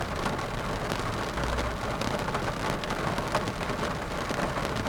Soundscapes > Nature
Light Autumn Rain on the Car Windscreen Front Glass #002
The sound of the rain on the windscreen front glass of my car
nature, raining, water, weather, glass, field-recording, window, car, autumn, rain, windshield, windscreen